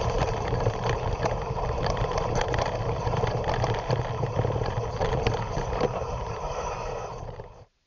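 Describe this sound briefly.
Loud, continuous rattling and rushing noise from a bike-mounted camera riding a rough, rocky mountain-bike trail.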